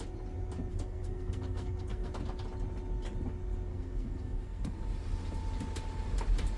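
RV slide-out room moving in or out under its drive: a steady low hum with a faint, even whine and many light clicks and ticks, running smoothly on newly fitted roller skids.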